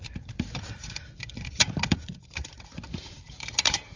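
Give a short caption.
Handling noise.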